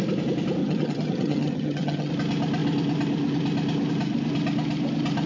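Toyota 1UZ-FE four-litre V8 on an engine stand, idling steadily just after start-up. The engine has a burnt valve on number 7.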